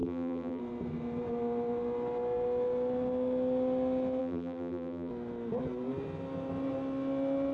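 Inline-four sport bike engine heard from the rider's seat, cruising at steady high revs with a constant tone that drifts slowly in pitch. It dips briefly a few times, most clearly about five and a half seconds in, then settles at slightly higher revs.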